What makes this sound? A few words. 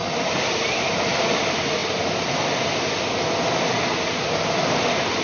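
train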